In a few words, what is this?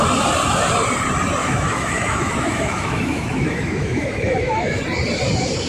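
waterfall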